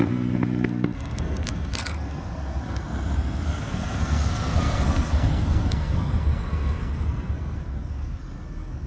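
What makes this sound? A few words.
vehicle engine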